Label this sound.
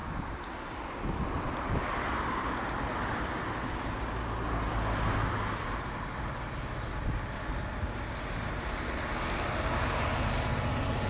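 freight train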